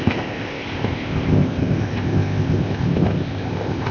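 Motorcycle engine running steadily while riding along a rough dirt road, mixed with road and wind noise.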